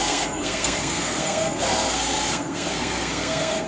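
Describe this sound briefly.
NC-610A direct-to-garment T-shirt printer printing.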